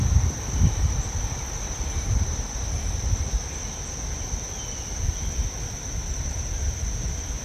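Insects droning steadily at one high pitch, with an uneven low rumble underneath.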